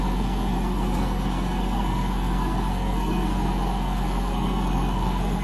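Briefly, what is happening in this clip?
John Deere tractor engine idling steadily.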